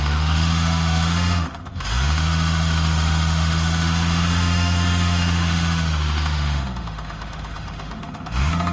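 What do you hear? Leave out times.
AMC Eagle's engine held at high revs in a burnout, the tyres spinning on the wooden balance platform. The driver took the rising revs for the automatic transmission slipping.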